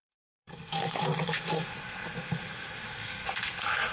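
Dead silence for a moment at an edit, then bumps, knocks and rustling as a camera is handled and moved, with a faint steady high whine in the middle.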